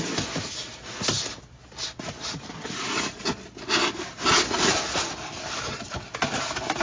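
Cardboard rubbing and scraping as a boxed product's inner box is slid out of its cardboard sleeve, with a few light knocks of the box being handled.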